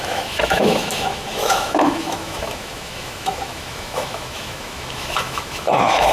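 Scattered clicks and light metal knocks of a wrench working loose the bottom bolt of a Kawasaki engine's ignition coil, with a louder scraping rustle near the end.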